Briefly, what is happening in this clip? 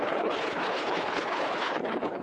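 Wind buffeting the camera microphone, a loud rushing noise that swells and dips in gusts.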